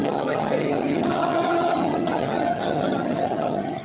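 Voices of a large crowd walking in procession: overlapping chatter with some drawn-out, chanted voices. A sharp click comes at the very end.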